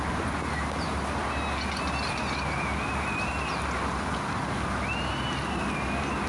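Steady low outdoor rumble from open countryside, with a thin, wavering high whistle heard twice, each for about two seconds: once from about one and a half seconds in and again from about four and a half seconds in.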